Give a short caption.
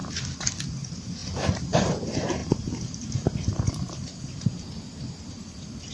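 A cat biting and chewing a mouse.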